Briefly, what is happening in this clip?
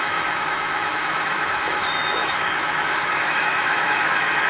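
Hydraulic system of a LESU HMK 490 RC excavator whining steadily as the scrap grapple's hydraulics are worked. Its high tone dips briefly.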